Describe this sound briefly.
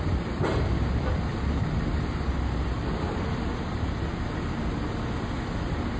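Caterpillar high-reach demolition excavator's diesel engine running steadily under load.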